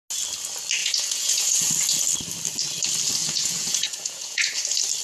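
Banana-flower vadai patties deep-frying in hot oil: a steady sizzle with frequent sharp crackles and pops, starting after a split second of silence.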